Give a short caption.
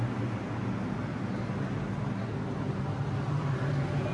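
New York City subway train rolling along the platform and braking to a stop, with a steady low rumble and hum.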